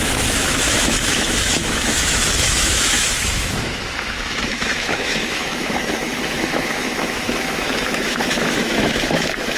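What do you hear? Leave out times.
Mountain bike rolling downhill on a forest trail, its tyres running through dry leaf litter and over dirt and gravel in a continuous rushing crunch.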